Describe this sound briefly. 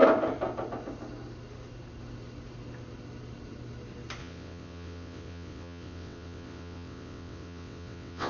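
Metal clinks and clicks of a door's lever handle set being taken off.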